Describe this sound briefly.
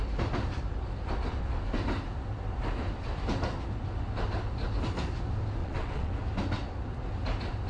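Kintetsu 1010-series electric train running along the track, heard from inside the train: a steady low rumble of wheels and running gear with frequent clacks of the wheels passing over rail joints.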